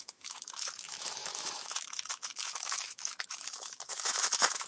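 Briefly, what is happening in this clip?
A few light clicks and taps.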